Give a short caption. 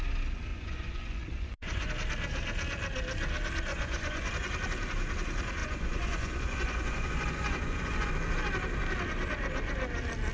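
Electric motor and geared drivetrain of a WPL C74 1:10 RC crawler driving through snow: a steady whine and gear noise whose pitch rises and falls with the throttle.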